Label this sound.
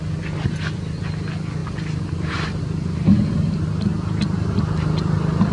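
engine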